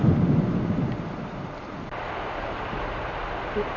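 Steady outdoor background noise picked up by a camcorder microphone, with no distinct event. The noise changes abruptly about halfway through, where the recording cuts to a new take.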